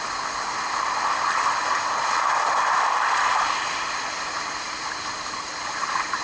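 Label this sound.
sea waves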